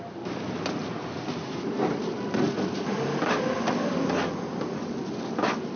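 Food-preparation clatter on a stainless steel stall counter: scattered sharp knocks and clicks, several seconds apart, over a steady hiss and rustle of shredded filling being tossed by gloved hands.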